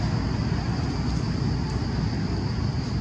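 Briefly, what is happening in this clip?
Steady rushing outdoor background noise with a constant high-pitched drone above it; no distinct events.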